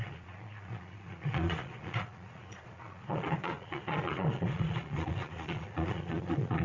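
Hand screwdriver backing screws out of a washing machine's plastic rear cover, with irregular clicks and short scraping rattles of metal on plastic.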